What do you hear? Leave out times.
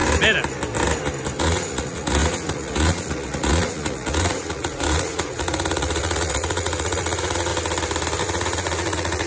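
Malossi-kitted 125cc two-stroke Yamaha BWS scooter engine with an expansion-chamber exhaust, running just after startup.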